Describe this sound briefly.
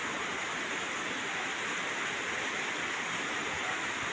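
Waterfall pouring into a shallow pool: a steady, unbroken rush of falling water.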